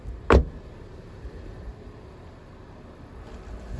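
A car's rear door is shut once about half a second in, a single sharp thud. Low rumbling handling and wind noise follows.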